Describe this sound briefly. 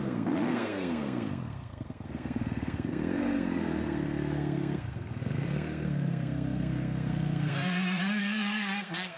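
Dirt bike engine revving up and down over and over as it is ridden, its pitch climbing and dropping with throttle and gear changes.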